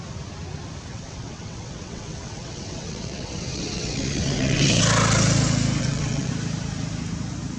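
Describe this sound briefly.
A motorcycle passes close by.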